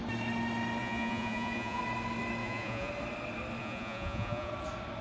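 Electric commuter train pulling out of the station, its traction motors whining in several tones that slowly rise in pitch as it gathers speed, over a steady low hum. A brief hiss near the end.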